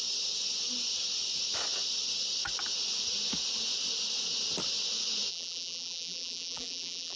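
Steady, high-pitched insect drone, with a few sharp knocks from plastic hive parts being handled, the loudest about two and a half and four and a half seconds in.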